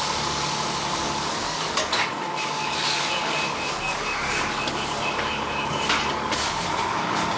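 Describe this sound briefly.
Dennis Trident double-decker bus with a three-speed Voith gearbox running, heard from inside the saloon.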